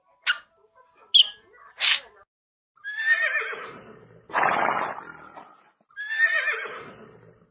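A few short, sharp squawks from parrot chicks, then a horse whinnying twice. Each whinny opens with a high, wavering call that falls in pitch, then breaks into a louder, rougher part.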